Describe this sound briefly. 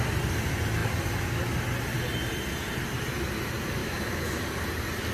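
Steady low roar of road traffic at a roadside food stall.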